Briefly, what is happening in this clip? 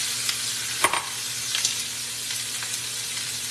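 Onions, bell peppers and freshly added sliced mushrooms sizzling in a hot wok over high heat, stirred and scraped with wooden spatulas.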